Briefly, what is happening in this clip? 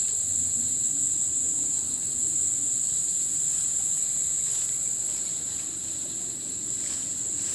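A steady chorus of insects, one continuous high-pitched buzz, over a low rumble.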